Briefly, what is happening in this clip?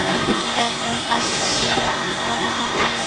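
Small steam tank locomotive moving slowly alongside the platform, with a steady hiss, scattered clicks from the wheels over the rails and a high, steady squeal.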